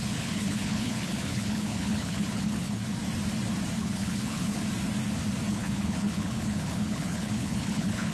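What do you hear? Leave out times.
Steady roar of a commercial wok stove's burner and blower fan under a large wok of bubbling sauce, a loud, even drone that holds throughout.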